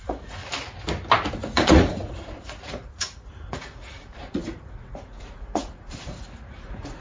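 Scattered clicks and knocks of a plastic socket tray loaded with metal sockets being set down and a socket rail being handled. The loudest knock comes a little under two seconds in.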